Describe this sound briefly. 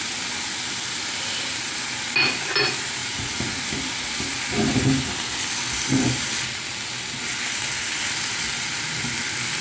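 Chicken, onion and garlic sizzling steadily in ghee in a frying pan as the spices are stirred in, with scraping stir sounds.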